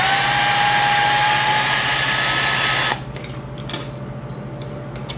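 A handheld power drill spins up with a rising whine and runs steadily for about three and a half seconds, then stops suddenly as it backs out a small Phillips screw; a light click follows about three and a half seconds in.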